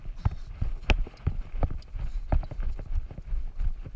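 Running footsteps on a wet grassy riverbank, heavy thumps about three a second, picked up by a body-worn action camera with low wind rumble on its microphone.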